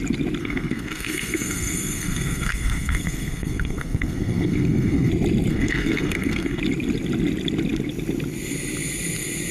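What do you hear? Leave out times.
Scuba diver's breathing heard underwater through a GoPro housing.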